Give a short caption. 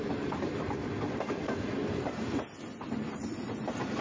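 Passenger coaches of a Pakistan Railways express train rolling past close by: a steady, loud rumble of steel wheels on the rails, with repeated clicks as the wheelsets cross rail joints.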